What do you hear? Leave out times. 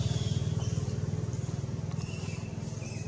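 A small engine running steadily, a low pulsing hum, with a few short high chirps over it.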